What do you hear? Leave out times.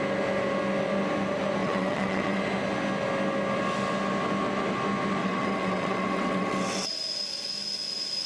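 Polythene film production machinery running steadily.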